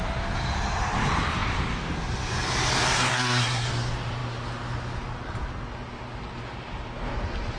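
A car passes by on the road: its tyre and engine noise swells to a peak about three seconds in, then fades. Low wind rumble on the microphone runs underneath.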